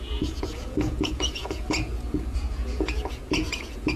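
Marker writing on a whiteboard: a run of short squeaks and taps as the strokes are drawn, over a low steady hum.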